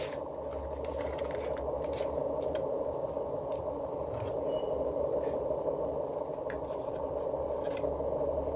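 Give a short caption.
Hands handling a small gimbal camera, its accessories and packaging.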